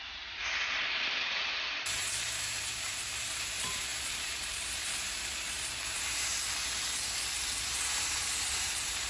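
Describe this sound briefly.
Yogurt-marinated chicken drumsticks sizzling on a hot ridged grill pan.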